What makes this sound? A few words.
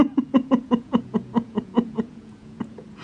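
hand saw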